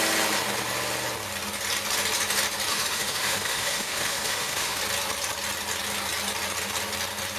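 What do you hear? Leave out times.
454 cubic inch small-block Chevy stroker V8 race engine with a solid roller cam, running on a run stand.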